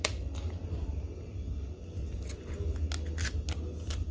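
A phone's plastic protective film and its cardboard box being handled as the phone is lifted out of the packaging: scattered crinkles and clicks over a low handling rumble.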